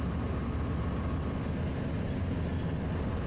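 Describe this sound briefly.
Cummins ISC diesel engine of a 2002 Blue Bird CS transit bus running steadily under way, heard from inside the bus together with road noise.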